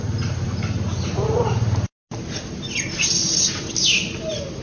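A few shrill, high-pitched animal calls, squeals or chirps, about three and four seconds in, over a steady low background hum.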